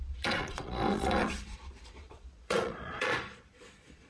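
Removed case parts being handled on a tabletop: a scraping rub of about a second, then two sharp knocks with more scraping near three seconds in.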